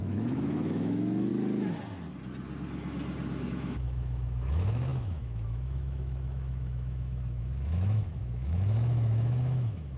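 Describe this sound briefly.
Chevy 350 small-block V8 in a Mule utility vehicle, driven hard off-road: the engine revs up and falls back again and again.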